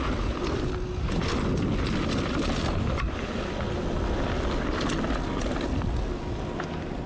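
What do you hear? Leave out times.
Mountain bike riding downhill on a dirt and gravel trail: wind rushing over the microphone, tyres crunching, and many short clicks and rattles from the bike over rough ground.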